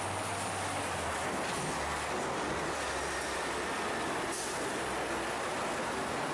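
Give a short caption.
Steady traffic noise from a busy city street, with the low hum of vehicle engines.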